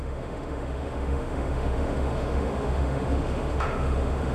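Steady low outdoor rumble, with one short faint sound near the end.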